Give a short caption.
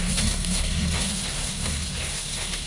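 Scrambled egg, onion and chilli sizzling in hot oil in a wok, stirred continuously with a spatula that scrapes and taps against the pan.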